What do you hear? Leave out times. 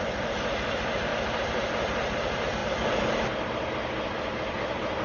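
DE10 diesel-hydraulic locomotive's V12 engine idling close by, a loud steady rumble, with a diesel railcar running out on the next track.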